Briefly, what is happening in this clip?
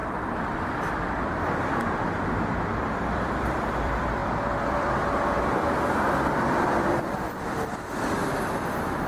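Steady road traffic noise from cars passing on a busy city street, dipping briefly a few times.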